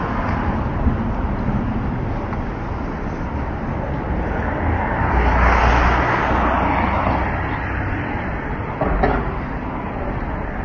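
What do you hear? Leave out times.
City street ambience with passing traffic and the hum of engines.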